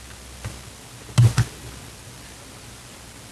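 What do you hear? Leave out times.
Plastic LEGO Technic beams and pins being handled and snapped together.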